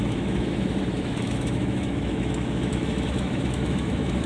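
Steady rumble of road and engine noise from a moving vehicle, heard from inside the cabin.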